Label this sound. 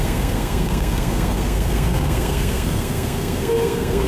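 truck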